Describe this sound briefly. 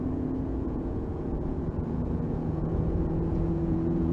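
Rally car engine heard from inside the cabin, pulling hard through the gears with a change in pitch at each shift.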